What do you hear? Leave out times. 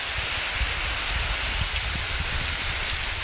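Heavy downpour.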